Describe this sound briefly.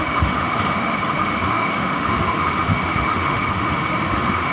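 A steady background hum with a constant high whine over a low rumble, like a motor or fan running.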